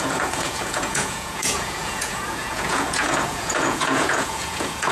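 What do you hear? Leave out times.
Irregular light metallic clicks and short scrapes from hand-tool work on the saddle hold-down bolts of a 9x20 bench lathe.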